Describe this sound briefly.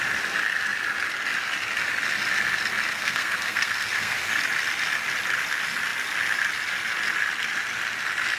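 Battery-powered TrackMaster motorized toy engine (gold Thomas pulling a truck) whirring steadily as its small motor and gears drive it along plastic track.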